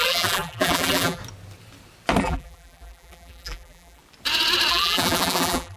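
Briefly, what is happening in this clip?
Cordless drill/driver driving screws into pine blocks in three main runs, each ending in a rapid rattling as the screw seats, with a few short blips of the motor between them.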